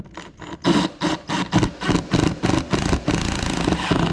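Power drill running in quick pulses, about four a second, then steadily for about a second before it cuts off suddenly.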